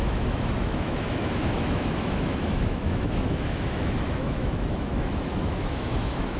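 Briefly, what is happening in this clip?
Sea surf breaking and washing over a pebble shore and against concrete tetrapods, a continuous rushing wash that swells louder a few times. Wind buffets the microphone with a steady low rumble underneath.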